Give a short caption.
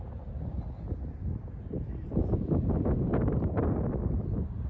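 Wind buffeting the microphone.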